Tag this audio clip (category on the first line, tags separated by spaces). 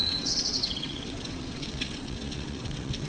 Soundscapes > Nature
sound-installation field-recording modified-soundscape Dendrophone raspberry-pi soundscape natural-soundscape artistic-intervention phenological-recording alice-holt-forest weather-data data-to-sound nature